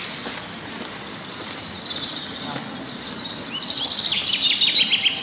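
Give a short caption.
Songbirds singing outdoors.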